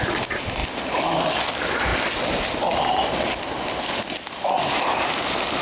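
A person crawling through dry leaf litter on a forest floor, the leaves rustling and crackling, with three short grunt-like voice sounds about two seconds apart.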